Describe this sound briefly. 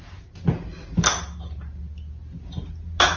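Wooden kendama clacking as a lunar trick is tried.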